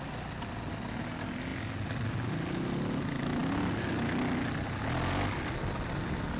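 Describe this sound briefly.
Motorcycle engine running under way, heard from on board the bike. Its pitch rises and falls repeatedly with throttle and gear changes.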